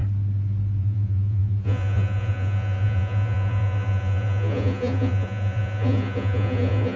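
Energised stepper motor humming steadily. From about four and a half seconds in, a rough stepping buzz comes and goes as the motor turns its shaft in steps.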